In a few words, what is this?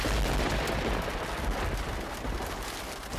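thunder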